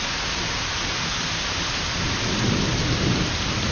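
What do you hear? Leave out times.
Steady rain falling.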